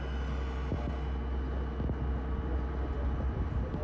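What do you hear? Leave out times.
Crane's engine running steadily: a low drone with a steady high-pitched whine over it, and a couple of light knocks.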